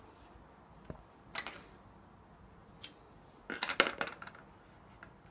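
Handling noises from card and double-sided sticky tape being worked by hand on a tabletop: a few light clicks and rustles, then a louder cluster of crackling about three and a half seconds in.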